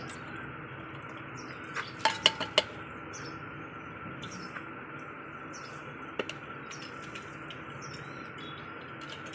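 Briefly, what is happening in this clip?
Steel spoon scraping and tapping against a small metal mesh tea strainer over a stainless steel bowl while pressing watermelon pulp through. It is mostly soft.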